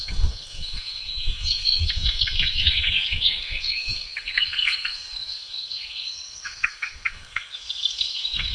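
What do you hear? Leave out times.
Small birds chirping and trilling, many calls overlapping. Under them a low rumble comes and goes.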